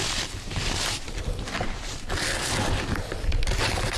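Hands squeezing and crumbling clumps of baking soda in a palm crush: a crisp, crackling crunch of many small snaps. A louder flurry of crunching comes about two and a half seconds in and eases near the end.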